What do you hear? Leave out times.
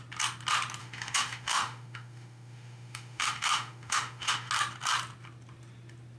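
3x3 Rubik's Cube being turned quickly by hand.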